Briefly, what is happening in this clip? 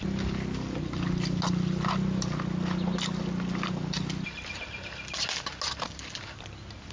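Hand mixing raw chicken wings in marinade in a stainless steel bowl, with scattered sharp clicks and clinks as the pieces and fingers knock the bowl.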